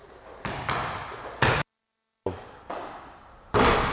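Basketball bouncing hard on an indoor court floor: a handful of separate bounces, each ringing briefly in the hall. The sound drops out completely for about half a second just before the middle.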